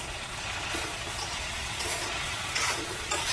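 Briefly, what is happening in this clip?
Metal spoon stirring cut beans and potatoes in a kadhai, with a few sharp scrapes and clicks against the pan, over a steady low sizzle of frying. The powdered spices are being fried into the vegetables.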